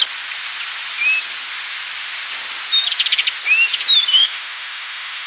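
Tawny pipit calling: a short high chirp at the start and another about a second in, then around three seconds in a quick rattle of ticks followed by several short slurred notes, over a faint steady hiss.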